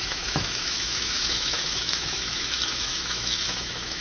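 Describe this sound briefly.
Ginger, onion and tomato sautéing in olive oil in a nonstick frying pan: a steady sizzle, with a spatula stirring and scraping through the vegetables and knocking against the pan a couple of times.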